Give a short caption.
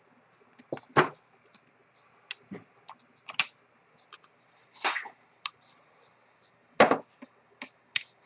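Irregular sharp clicks and knocks, about a dozen, some in quick pairs: a vintage Rolex watch movement in a wooden movement holder being handled on a hard workbench.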